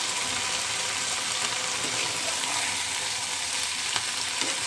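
Flat beans, onion and garlic sizzling in hot oil in a metal frying pan, with a steady hiss and a few sharp scrapes and taps from a metal spatula as they are stirred.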